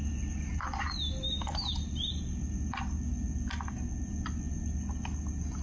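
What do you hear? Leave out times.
Screwdriver and plastic parts of a moulded case circuit breaker clicking and tapping as its rotary handle assembly is unscrewed and worked loose: scattered sharp clicks.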